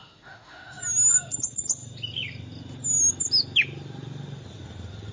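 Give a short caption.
Orange-headed thrush singing in bursts of fast, high notes, several phrases sweeping downward.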